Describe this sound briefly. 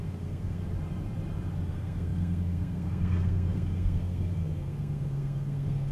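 Car engine and road noise heard inside the cabin while driving.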